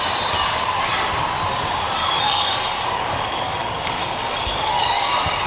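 Steady din of a big hall full of volleyball courts: many voices blending together, with a few sharp smacks of volleyballs being hit or bouncing.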